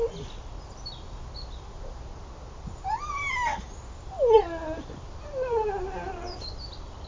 This is her dog, Bingo. It's an old american staff dog. If you think it's a chihuahua or a small poodle, this could be normal !
Bingo is alone in his kennel. The beginning is quite soundless.
0:13 mn - If you think this is a frog, you're wrong. Bingo was thinking to be alone and it's simply belching !!
1:55 - All this is too long, and Bingo begins to cry and to bark all this infinite sadness.
Bingo in definitive is a quite strange dog ;-)